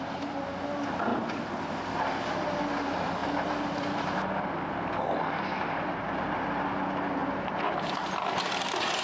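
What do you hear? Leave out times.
Caterpillar excavators, a 345CL among them, demolishing a brick building: diesel engines and hydraulics run steadily while brick and debris crash down.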